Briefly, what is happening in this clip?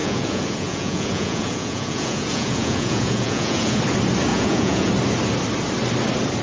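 Plastic woven-bag crushing and washing line running: the inclined belt conveyor and crusher make a loud, steady machinery noise with a low hum underneath.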